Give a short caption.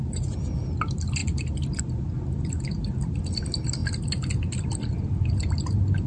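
Hydrogen peroxide and sodium iodide catalyst solution sloshing in a stoppered flask swirled by hand while it decomposes, giving scattered small liquid clicks and drips.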